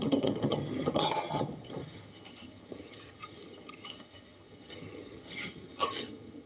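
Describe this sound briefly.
Metal lathe running with a steady whine while a tool cuts the centre hole of an aluminium plate held in a four-jaw chuck.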